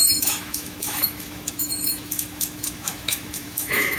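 Small dog's claws ticking irregularly on a hardwood floor as it moves about sniffing, with a louder click right at the start.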